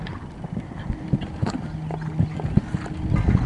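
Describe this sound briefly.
Horse cantering on a sand arena, its hoofbeats falling as irregular soft thuds.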